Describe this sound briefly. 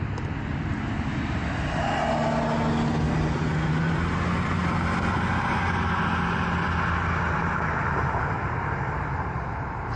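Road vehicle noise: a steady low hum.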